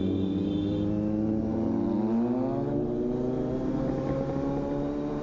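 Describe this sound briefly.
Kawasaki Z900's inline-four engine heard from the rider's seat, revving up and easing off through the gears while riding, its pitch climbing and falling several times.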